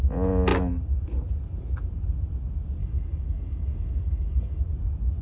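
Steady low rumble, with a few faint light clicks as an orange plastic-and-metal utility knife is picked up and handled.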